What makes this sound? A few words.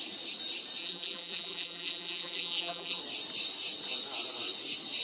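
insects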